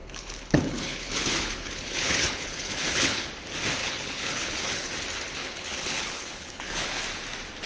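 Plastic packing wrap rustling and crinkling as it is peeled off the back of a flat-screen TV and pulled away, with one sharp knock about half a second in.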